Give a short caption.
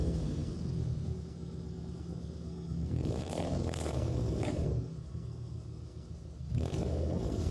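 A 2005 Subaru Impreza's turbocharged flat-four boxer engine.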